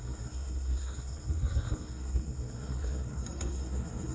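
Crickets chirping steadily in a fast, even pulse, over a low rumble.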